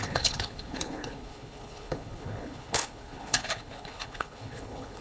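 Small scattered clicks and ticks of a precision screwdriver turning the tiny screws in a gimbal motor's plastic housing, and of the loosened parts being handled, with a sharper click about three seconds in.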